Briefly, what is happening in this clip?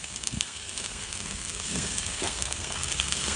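Bamboo-skewered meat sizzling over glowing embers, a steady hiss with a few sharp crackling pops from the fire.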